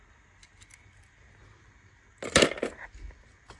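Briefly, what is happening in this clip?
Hollow plastic ball-pit balls clattering as a hand digs through them.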